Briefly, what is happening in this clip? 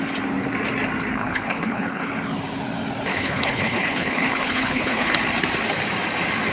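JCB 3DX backhoe loader's diesel engine running steadily while working.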